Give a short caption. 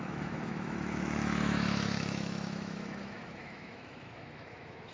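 Large road vehicles passing close by on a highway.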